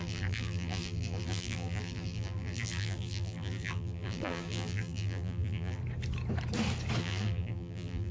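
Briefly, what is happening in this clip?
A person eating stir-fried instant noodles close to the microphone: chewing and mouth sounds with scattered small clicks, over a steady low hum.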